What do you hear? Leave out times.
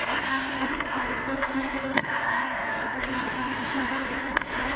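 Ice hockey skates scraping and carving on the ice over a steady hum.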